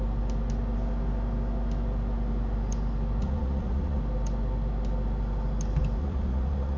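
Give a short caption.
Scattered light clicks of a computer mouse and keyboard, about a dozen spread irregularly, over a steady low electrical hum.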